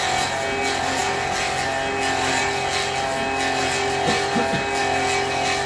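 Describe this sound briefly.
Clog-making copy lathe running, its motor and spinning cutters carving a wooden clog blank to follow a model shoe. A steady machine hum with a rough cutting noise over it.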